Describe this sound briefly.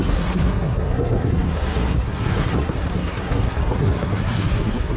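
Wind buffeting the microphone aboard a small boat at sea, over the rush and splash of water.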